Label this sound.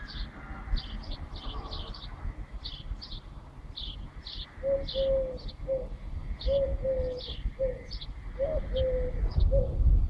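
birds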